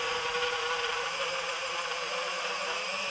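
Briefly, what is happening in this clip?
Quadcopter drone motors and propellers buzzing with a steady high whine whose pitch drifts up and down as the throttle changes.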